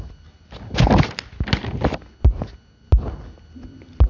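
Four sharp thumps or knocks, spread through the stretch, with a short burst of rustling about a second in.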